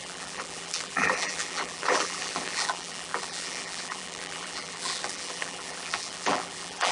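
Plastic back cover of an LCD TV being pried off by hand, its snap-in clips letting go in a series of irregular sharp clicks and snaps, the loudest near the end.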